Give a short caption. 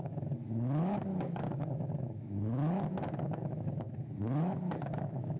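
2000 Volkswagen Jetta VR6's narrow-angle six-cylinder engine revved again and again through its dual-tip exhaust.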